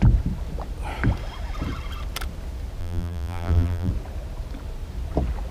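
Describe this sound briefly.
Small boat rocking on calm lake water.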